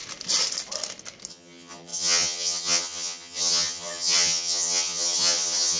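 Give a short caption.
Hand mixing dry dog kibble with crumbled canned beef loaf in a stainless steel bowl: the pellets rustle and rattle against the metal in repeated strokes.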